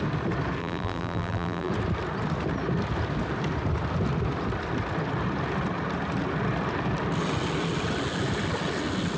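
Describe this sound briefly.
Steady low rumble with wind noise on the microphone, as when travelling.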